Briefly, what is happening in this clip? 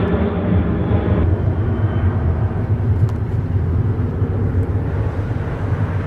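Air Force One, a Boeing 747-based VC-25A, climbing away overhead on its four turbofan jet engines.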